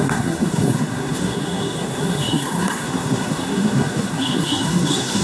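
A sharp metallic clink at the start, with two lighter clicks just after, over a steady low rumbling noise.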